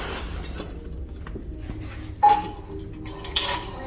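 Window drapes and a roller shade being opened by hand: a rustle of fabric at the start, a sharp click about two seconds in and a few lighter clicks, then a rattle as the shade starts going up near the end.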